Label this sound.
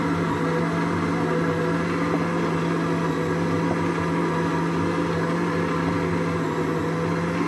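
blender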